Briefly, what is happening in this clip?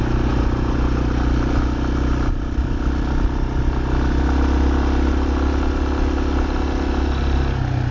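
Yamaha Serow 250's air-cooled single-cylinder four-stroke engine running steadily while the bike is under way, its note changing in steps a few times.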